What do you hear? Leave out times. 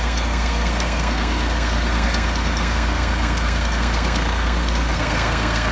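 Old Caterpillar 1500 kg forklift engine running.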